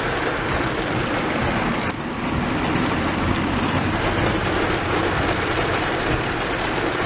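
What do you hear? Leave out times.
Heavy rain drumming steadily on a moving car's roof and windshield, heard from inside the cabin.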